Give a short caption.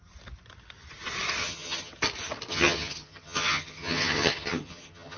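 Handling noise from a MrCool quick-connect line set being lined up with the brass service valve on the outdoor unit: irregular scraping and rustling of the insulated copper line, with small metal knocks. There are quiet pauses between the bursts of handling.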